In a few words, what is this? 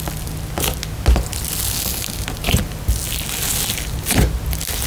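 slime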